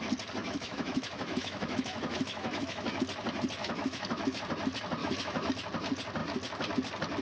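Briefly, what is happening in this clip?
Old black Ruston-pattern 'desi' horizontal single-cylinder diesel engine with a large flywheel running steadily, a loud, even rhythmic beat with mechanical clatter from the valve gear.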